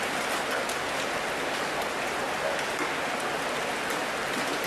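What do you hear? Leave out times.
Steady rain falling onto open water: a dense, even hiss with scattered sharper drop splashes.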